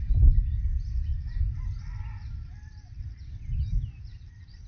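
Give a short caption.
Morning birdsong: many birds chirping and calling over a steady low rumble.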